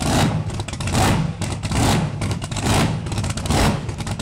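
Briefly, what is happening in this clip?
A supercharged racing engine running steadily, rising and falling in pitch as it is blipped. After a brief cutout, a blower-topped V8 on an engine run stand runs louder.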